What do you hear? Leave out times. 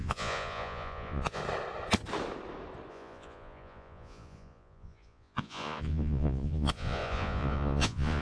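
Shotgun fire on a driven duck shoot: a rapid, irregular scatter of shots near and far, the loudest with a ringing tail, while ducks call overhead.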